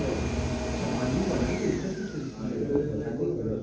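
A steady machine whir that dies away about two-thirds of the way in, under indistinct background voices.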